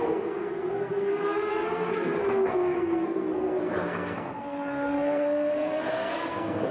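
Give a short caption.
Engines of open-wheel racing cars running at high revs on track, their pitch rising and falling as they accelerate and change gear.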